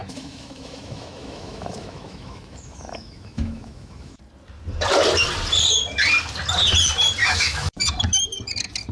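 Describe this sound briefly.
A bucket splashing and filling in the water at the bottom of a brick-lined well.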